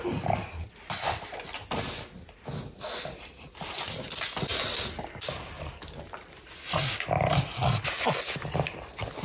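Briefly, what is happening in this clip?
Pugs eating banana pieces off a blanket: irregular wet chewing, mouth smacks and nose-down sniffing and snuffling.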